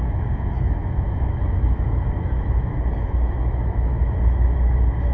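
CSX freight train's boxcars rolling past, a steady low rumble of steel wheels on rail with a few faint clicks.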